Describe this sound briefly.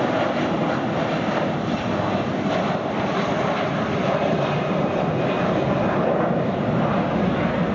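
Airbus A330-300's twin Rolls-Royce Trent 700 turbofans at takeoff thrust, a loud steady jet noise as the airliner climbs out just after lift-off.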